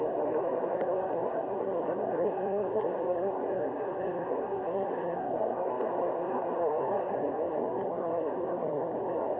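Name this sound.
jet engine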